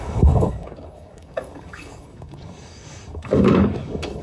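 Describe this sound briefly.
A rotary carpet-cleaning floor machine being handled with its motor off.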